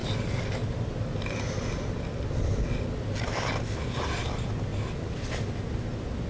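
Steady low hum and airflow of a central air-conditioning system running, with a few faint rustles and scrapes of handling about one and a half, three and a half and five and a half seconds in.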